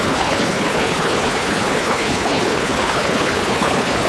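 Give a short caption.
Small waterfall pouring into a rocky pool.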